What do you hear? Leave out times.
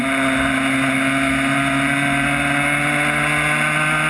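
Yamaha YZ85 two-stroke single-cylinder engine in a Honda RS125 road racer running hard at speed on track.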